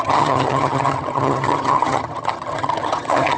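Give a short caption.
Plastic lip gloss tubes and caps clacking and rubbing against each other and the plastic tub as a gloved hand stirs them in soapy water: a steady run of small irregular clicks and rattles.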